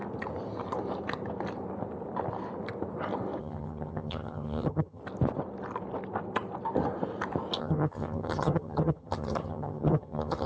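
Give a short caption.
Someone slurping and chewing fried udon noodles close to the microphone.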